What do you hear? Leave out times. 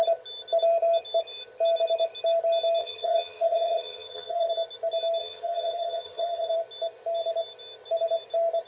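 Morse code (CW) signal coming out of a Ten-Tec T-Kit 1056 direct-conversion receiver's speaker: a steady tone keyed on and off in dots and dashes over band hiss. Fainter, higher-pitched CW stations key at the same time.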